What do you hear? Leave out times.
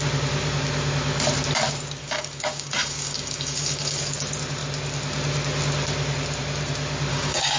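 Mustard seeds and urad dal sizzling in a teaspoon of hot oil in a nonstick frying pan during tempering.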